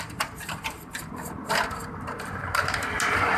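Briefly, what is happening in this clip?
Stiff brush scrubbing and scraping a Honda Spacy 110cc cylinder head in a metal drip tray, with many sharp clicks and knocks of metal on metal.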